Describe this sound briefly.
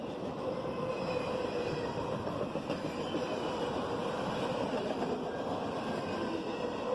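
Norfolk Southern freight train rolling past: a steady, loud rumble and clatter of the cars' wheels on the rail, with a wavering ringing tone from the wheels.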